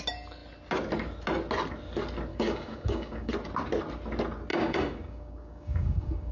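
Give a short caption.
A fork clinking and scraping in a small metal saucepan of rice as it is stirred, with irregular knocks and clatter.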